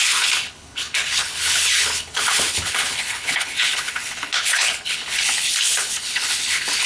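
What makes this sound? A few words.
paper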